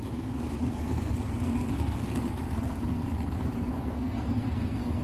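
A field of winged 305 sprint cars' V8 engines running together in a steady, loud drone as the pack rolls around the dirt oval at pace speed before the start.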